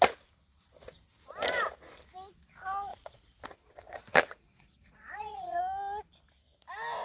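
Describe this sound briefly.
A toddler's short babbles and high squeals, in separate bursts, with a few sharp clicks or knocks in between.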